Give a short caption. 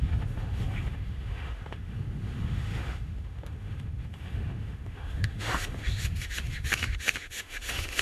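Wind buffeting the microphone in a gusting low rumble, over irregular snaps, cracks and scrapes of dry birch sticks being handled and stacked for a fire.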